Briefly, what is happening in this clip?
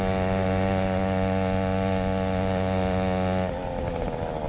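80cc two-stroke motorized bicycle engine running under way, its revs rising and falling.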